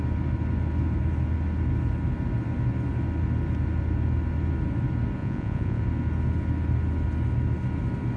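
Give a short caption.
Cabin noise of a Boeing 737-800 climbing out, with its CFM56-7B turbofan engine heard from a seat by the wing: a steady low rumble with a few constant whining tones over it.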